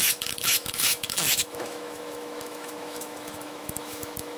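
Cordless impact wrench spinning rocker arm nuts off a big-block Chevy cylinder head in a quick run of short trigger bursts, stopping about one and a half seconds in. Then faint metallic clicks as the loosened rockers are handled, over a faint steady hum.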